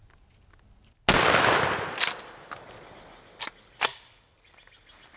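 A single shotgun blast about a second in, echoing and dying away over about a second, followed by a few short sharp knocks.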